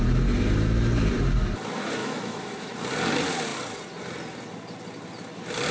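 Porsche Boxster flat-six engine running with a flapping exhaust noise. It is heard first as a deep rumble inside the cabin, then from behind the car at the twin tailpipes, where it is revved twice. The flapping comes from the header-to-catalytic-converter joint: its nuts have rusted away and the gasket flaps in the escaping exhaust gas.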